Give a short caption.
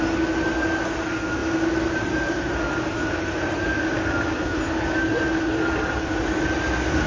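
A warning siren sounding steadily.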